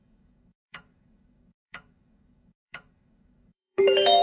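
Quiz countdown timer ticking like a clock, one tick a second, four times. Near the end a loud whoosh and a bright ringing chime of several held tones mark the end of the countdown and the reveal of the answer.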